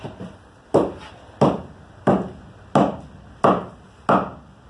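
Axe knocking into a short piece of firewood stood on a chopping block, splitting it: six sharp wooden knocks, evenly spaced about two-thirds of a second apart.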